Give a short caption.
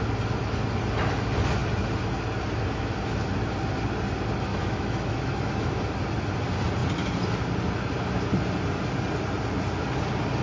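Isuzu Erga Mio bus's inline-six diesel engine running under way, heard from inside the cabin together with steady road and tyre noise.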